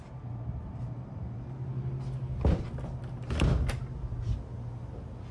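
Two sharp knocks about a second apart as a small closet door is pushed shut and latched, over a low steady hum.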